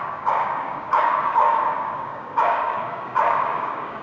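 A dog barking repeatedly, about seven sharp barks at irregular intervals of half a second to a second, each trailing off in an echoing hall.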